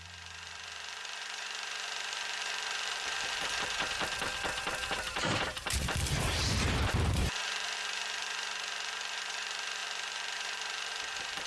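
Machine-like whirring noise with a steady thin whine, broken by a louder rattling, crackling stretch about halfway through.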